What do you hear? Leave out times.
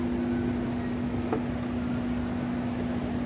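Indoor shopping-mall ambience.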